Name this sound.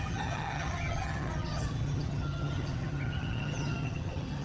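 rooster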